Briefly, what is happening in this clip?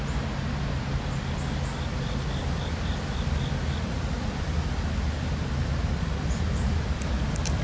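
Distant approaching CSX diesel locomotive's engine, a low steady drone that grows slowly louder as it nears.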